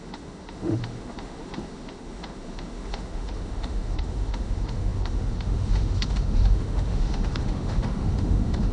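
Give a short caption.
Car's turn-signal indicator ticking steadily inside the cabin while the car sits idle.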